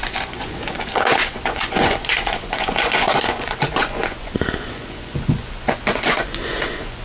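Stiff plastic blister packaging being pried and pulled away from its cardboard backing card: a run of irregular crackles and clicks, quieter for a moment about halfway through.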